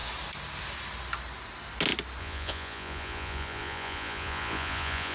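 Plastic electrical connector on an ignition coil pack being worked loose by hand: a small click about half a second in, then a louder sharp snap about two seconds in as the clip gives. A low steady hum runs underneath.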